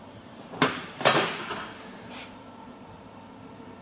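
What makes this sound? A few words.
metal clank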